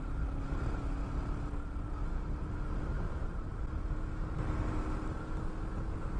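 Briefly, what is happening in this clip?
Motorcycle at road speed: wind rushing steadily over the on-board camera microphone.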